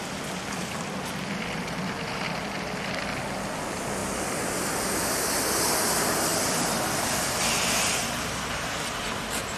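Tram passing, the rush of its wheels on the rails swelling to a peak with a high hiss about five to eight seconds in, then falling away.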